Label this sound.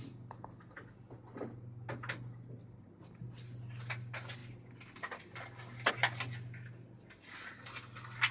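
keyboard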